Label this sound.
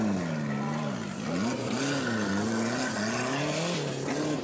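car engine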